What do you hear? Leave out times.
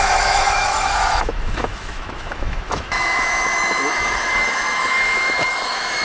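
Small electric air pump inflating an air mattress.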